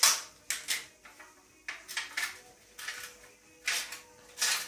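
A plastic butter tub being handled and its lid pulled off: a string of short plastic crackles and scrapes, about eight in all.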